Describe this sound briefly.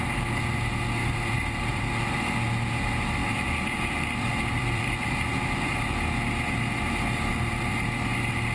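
SeaRey amphibian's pusher propeller engine running steadily in flight, a constant drone with rushing airflow noise over the microphone.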